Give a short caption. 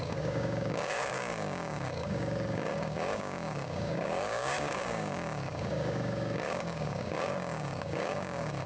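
Harley-Davidson Street Rod's 750 cc V-twin idling through its exhaust.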